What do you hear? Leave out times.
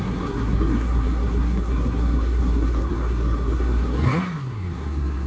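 Yamaha FZ6 Fazer's 600 cc inline-four starting.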